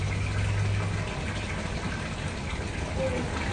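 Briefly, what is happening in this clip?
Water pouring steadily from a small spillway into a garden fish pond, splashing into the surface.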